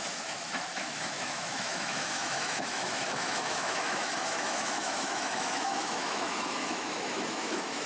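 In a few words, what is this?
steam locomotive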